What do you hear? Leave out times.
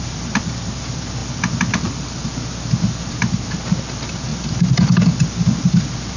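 Typing on a computer keyboard in irregular flurries of key clicks, faint and picked up by a microphone set down on the lectern, so each flurry carries dull knocks under the clicks.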